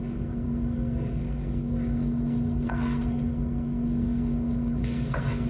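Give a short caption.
Chef's knife slicing a tomato on a wooden cutting board.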